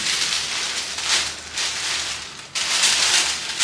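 Tissue paper and fabric rustling as a skirt is folded up with the paper over it, in several crinkly swishes.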